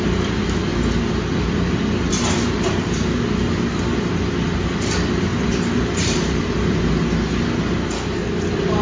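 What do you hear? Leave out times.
A steady low background hum, with a few faint light clicks and rustles as a magnetic oil drain plug caked in metal sludge is handled and wiped on a shop towel.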